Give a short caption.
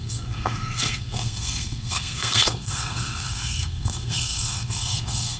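Hands pressing and rubbing two freshly glued pieces of 80 lb cardstock together to set the bond: a faint papery rubbing.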